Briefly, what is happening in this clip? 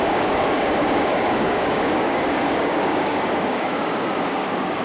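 Eight-car CTA Bombardier 5000-series subway train running in along the platform, a loud rumble of wheels on rail that gradually dies down as the train brakes.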